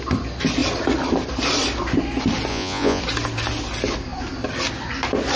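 Metal spoon stirring thick rice-flour batter in a stainless steel bowl, with light, irregular clicks of the spoon against the bowl.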